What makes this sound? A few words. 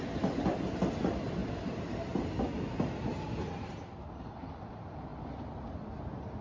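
subway train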